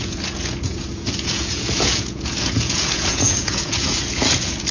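Loose mixed jewelry clinking and jingling as it is rummaged through by hand: a run of small metallic and glassy clicks and chinks, with a few louder ones.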